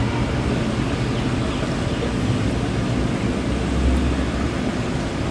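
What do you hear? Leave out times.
Steady low background hum and rumble with no distinct events.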